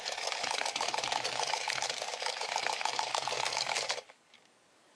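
Battery-powered walking toy dog's small geared motor whirring with a rapid, dense clicking as the figure walks, then stopping abruptly about four seconds in.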